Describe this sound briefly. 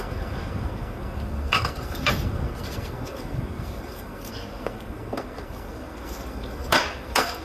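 Knife being batoned down through a stick of wood with a wooden baton.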